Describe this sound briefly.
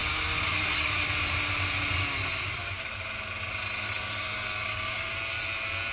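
Vortex ROK two-stroke kart engine lapping at racing speed, its pitch climbing on each straight and falling off into the corners several times.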